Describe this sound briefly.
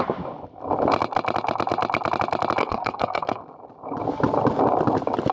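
Paintball markers firing: a couple of single shots.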